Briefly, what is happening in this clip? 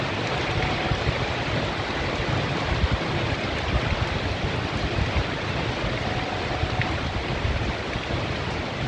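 Heavy rain pouring down steadily, an even rushing hiss.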